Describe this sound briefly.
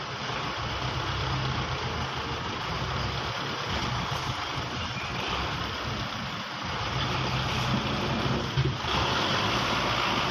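Rusi 520 tractor's diesel engine running hard under heavy load while pulling a trailer stacked with steel bars.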